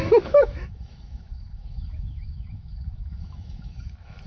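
Low, uneven outdoor rumble with a few faint, short, high bird chirps spaced a second or two apart.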